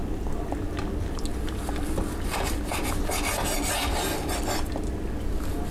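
A knife sawing through a cooked flat iron steak, slicing it into thin strips against the grain: faint rasping strokes, quickening to about four a second from about two seconds in.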